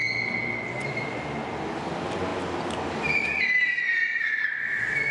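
Car tyres squealing as a sedan drifts on a smooth painted concrete garage floor: a short squeal at the start, then a louder, longer squeal from about three seconds in that slides slightly down in pitch.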